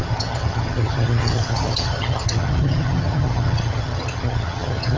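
A few faint, scattered clicks of a small plastic hair-curling gadget being handled, over low handling rumble.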